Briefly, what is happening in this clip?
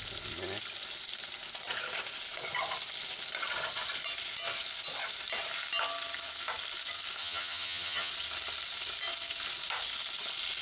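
Chopped food frying in hot oil in a metal pot.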